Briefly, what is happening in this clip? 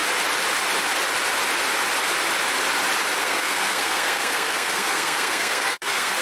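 Steady heavy rain, an even dense hiss of falling water pouring off a roof edge.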